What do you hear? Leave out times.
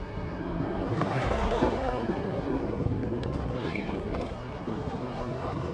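Small waves washing and breaking over shoreline rocks, with wind buffeting the microphone.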